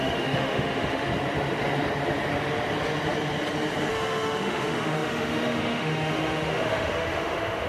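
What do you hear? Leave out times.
South Western Railway Class 450 Desiro electric multiple unit running past at speed.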